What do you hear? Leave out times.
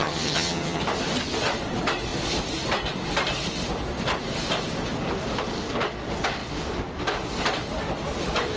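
Steam locomotive at close range hissing steam, with a run of regular beats and clicks from the working engine and its wheels on the rails.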